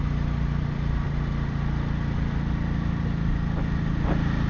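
Motorcycle engine running at a steady pitch while riding along.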